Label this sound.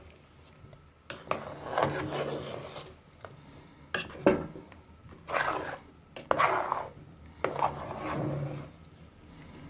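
spoon stirring pot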